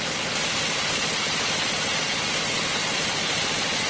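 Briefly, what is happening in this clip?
Band sawmill running steadily, its engine-driven blade cutting lengthwise through a gmelina (white teak) plank.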